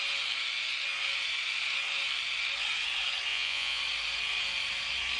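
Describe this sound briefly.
Corded electric epilator running with a steady, high-pitched buzz as it is passed over the back of the hand, wrist and forearm, pulling the hairs out at the root.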